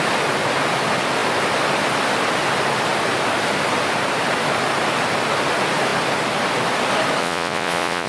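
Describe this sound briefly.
Stream water flowing steadily, a loud even rush with no breaks.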